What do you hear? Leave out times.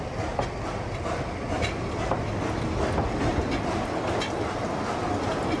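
Narrow-gauge railway carriage running along the track: a steady rumble with irregular sharp clicks of the wheels over rail joints, heard from an open carriage window.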